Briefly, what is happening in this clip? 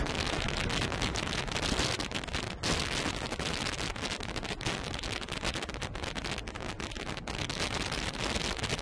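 ASK 21 glider rolling out over a grass strip: a dense rattling, crackling rumble of the wheel and airframe bumping over the turf, mixed with rushing air.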